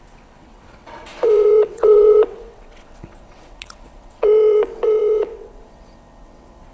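British telephone ringing tone played through a mobile phone's speaker: two double rings about three seconds apart, each a pair of short steady buzzing tones, the call still unanswered.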